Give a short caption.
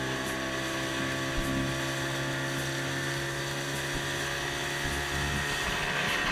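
Boat's outboard motor running steadily under way, with a steady engine note and water noise.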